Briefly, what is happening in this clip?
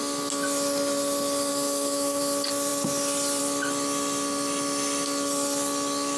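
Airbrush makeup compressor humming steadily.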